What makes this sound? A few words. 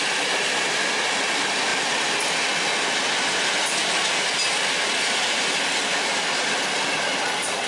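freight train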